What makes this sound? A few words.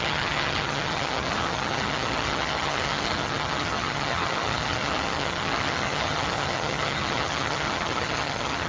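rain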